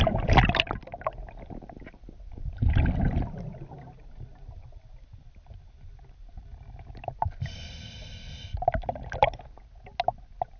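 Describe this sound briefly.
Scuba diver breathing through a regulator underwater.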